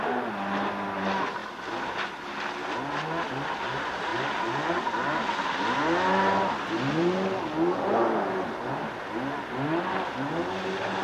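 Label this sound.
jet ski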